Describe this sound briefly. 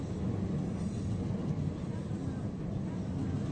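Running noise of a Hankyu commuter train heard from inside the car in a subway tunnel: a steady rumble of wheels on rail.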